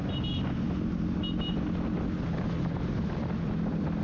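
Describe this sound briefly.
Bajaj Pulsar NS200's single-cylinder engine running at road speed among other motorcycles, with wind noise on the microphone.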